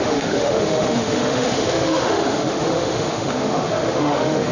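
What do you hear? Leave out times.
Aquarium substrate pouring in a steady stream from a bag into a dry glass tank: a continuous hiss of falling grains, with voices murmuring in the background.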